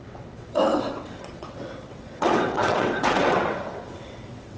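Loaded barbell being re-racked in a steel power rack after a squat set: a single knock about a second in, then a quick run of three metal clanks and rattles from the bar and plates about two and a half seconds in.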